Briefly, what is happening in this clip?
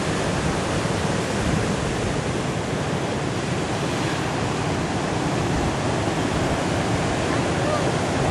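Heavy surf breaking and washing up a pebble beach: a steady rush of foaming waves.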